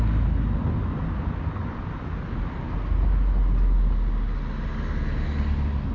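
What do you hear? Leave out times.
Road traffic going past, a steady roar with a heavy low rumble that swells several times as vehicles pass.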